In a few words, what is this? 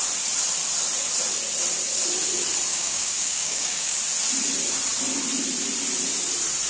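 water spray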